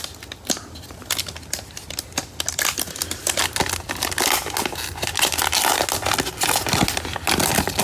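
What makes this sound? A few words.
card pack wrapper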